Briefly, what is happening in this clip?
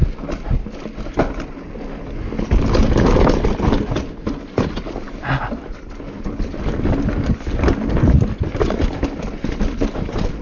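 Mountain bike clattering over a rough trail: irregular knocks and rattles over a steady low rumble.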